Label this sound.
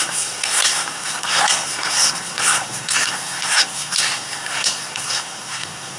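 fish landing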